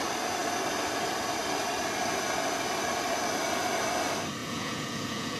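MAP gas torch flame burning with a steady hiss; about four and a half seconds in its sound drops and thins as the flame is moved or turned down.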